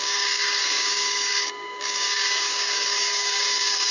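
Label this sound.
lathe drilling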